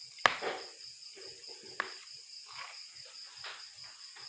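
Crickets chirping steadily while someone eats with a metal spoon: a sharp click of the spoon against the plate about half a second in, a smaller click at about two seconds, and soft eating sounds between.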